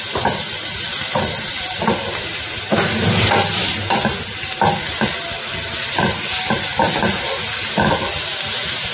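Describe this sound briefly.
Shredded cabbage, carrot, capsicum and onion sizzling in oil in a nonstick frying pan while a wooden spatula stirs and scrapes them, with frequent short knocks of the spatula against the pan. Vegetables being sautéed for a sandwich filling.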